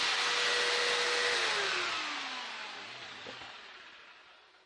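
A jigsaw mounted blade-up under a work table, used as a makeshift bandsaw, running at full speed with a steady whine. About one and a half seconds in its motor note starts falling in pitch and the noise fades away as the saw winds down.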